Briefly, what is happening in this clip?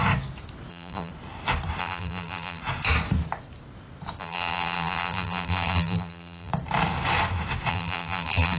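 A chef's knife slicing and chopping through a crumbly Lush bubble bar.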